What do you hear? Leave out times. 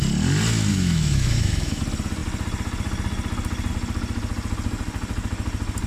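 Benelli TNT 125's single-cylinder 125 cc air-oil-cooled engine being revved in neutral.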